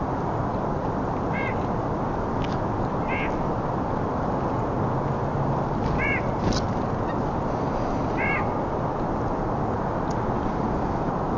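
A bird gives four short calls about two seconds apart, each rising and falling a little in pitch, over a steady low background rush.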